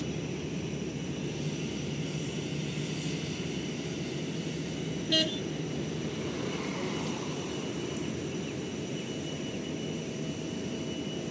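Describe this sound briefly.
Jet engines of an Airbus A320-family airliner running as it moves along the runway.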